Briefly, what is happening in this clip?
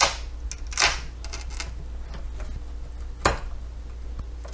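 Small flat-blade screwdriver prying a socketed keyboard BIOS chip loose from its socket on an old motherboard: a few sharp clicks and scrapes as the chip's pins come free.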